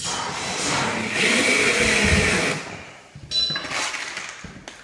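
Cordless drill running under load into hardwood: one long run of about two and a half seconds that grows louder before stopping, then a shorter burst a second later.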